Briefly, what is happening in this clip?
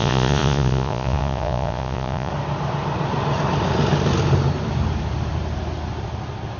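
Pair of Class 37 diesel locomotives, their English Electric V12 engines working hard up a bank.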